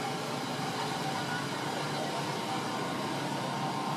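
Steady drone of a small engine, such as the generators that light the carozzas, mixed with the murmur of a walking crowd.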